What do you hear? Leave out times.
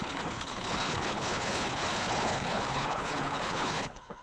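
Dashcam audio of a car crash.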